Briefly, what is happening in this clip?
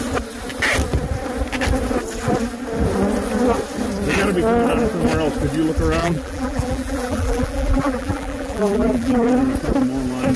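Dense buzzing of a disturbed colony of Africanized honey bees swarming close around the microphone, single bees rising and falling in pitch as they fly past, with occasional sharp knocks.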